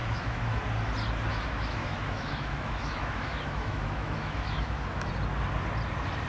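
Steady low hum of a Beech C90A King Air's turboprop engines running at a distance, with birds chirping over it in short, falling chirps.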